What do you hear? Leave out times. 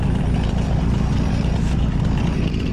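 Gas chainsaw running and revving up and down as it cuts brush, with a steady low engine hum underneath.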